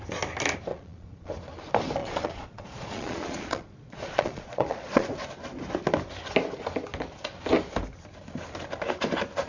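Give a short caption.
Folded cardstock pieces of an origami combination lock being handled: dry paper rustling, sliding and scraping, broken by many short taps and clicks in an irregular run.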